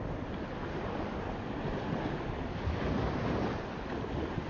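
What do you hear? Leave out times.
Small waves washing up onto a sandy shore.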